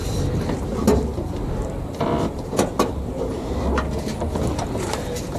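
Hotpoint washing machine's kick strip being worked off its base: a sharp knock about a second in, a short scrape, then two more clicks close together about three seconds in, over a low rumble.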